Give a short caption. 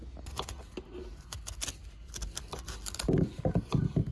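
A small knife cutting and scraping out the core of raw quinces: repeated crisp crunches and scrapes of hard fruit flesh.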